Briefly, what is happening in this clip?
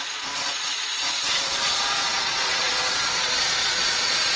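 Electric power tool working continuously, with its motor stopping and restarting several times; after each restart its whine rises as the motor comes back up to speed.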